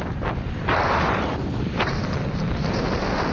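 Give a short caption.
Airflow rushing over the microphone of a paraglider pilot's camera in flight: a steady low buffeting rumble that swells in gusty surges several times.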